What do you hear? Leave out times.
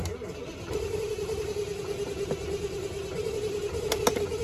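An old Freightliner truck's diesel engine being started.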